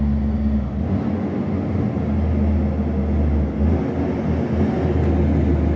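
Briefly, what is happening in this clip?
Road traffic passing.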